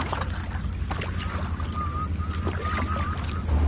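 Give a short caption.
A single-bladed paddle dipping and splashing in lake water as a stand-up paddleboard is paddled, over a steady low rumble.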